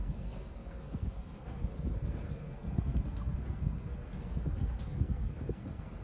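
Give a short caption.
Low, gusty rumble of wind buffeting the microphone over a car moving slowly across the bridge.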